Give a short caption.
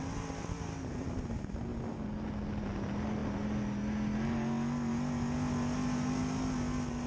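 Dirt-track Sportsman race car's engine heard from inside the cockpit.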